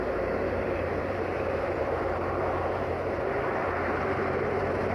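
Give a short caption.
A 060-DA-type diesel-electric locomotive approaching with its engine working, smoking from the exhaust.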